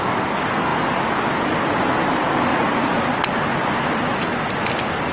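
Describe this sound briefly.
Steady road traffic noise.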